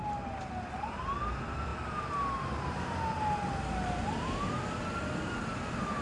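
Emergency vehicle siren on a slow wail, cutting in suddenly: two sweeps, each a quick rise and a long slow fall about three seconds apart, over a low rumble.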